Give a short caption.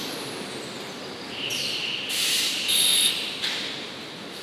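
Toilet paper production line machinery running with a steady mechanical noise.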